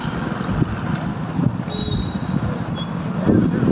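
Road traffic: motor vehicles running past, with a few short high-pitched tones about half a second, two seconds and three seconds in.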